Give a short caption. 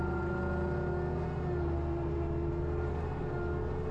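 ASV RT120 compact track loader with a Fecon forestry mulcher running steadily, heard from the operator's seat: a loud, even engine and hydraulic drone with a whine that drifts slowly up and down in pitch over a low rumble that swells and drops.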